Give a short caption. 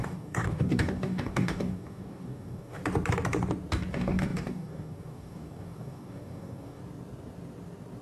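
Mechanical keyboard typing.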